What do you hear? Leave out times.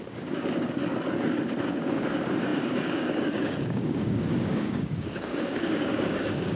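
Snowboard edges carving on groomed snow.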